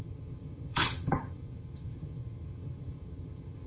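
A steel spoon knocking against a stainless-steel mixer-grinder jar: one sharp metallic clink about a second in and a softer one just after it, over a faint steady low hum.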